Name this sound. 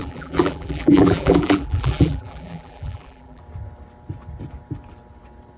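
tool handling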